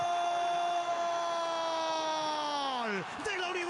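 A sports commentator's drawn-out goal call: one long shout of "gol" held on a steady pitch, which slides down and breaks off about three seconds in. Stadium crowd noise runs beneath it.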